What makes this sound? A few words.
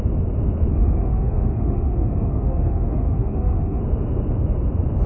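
rapids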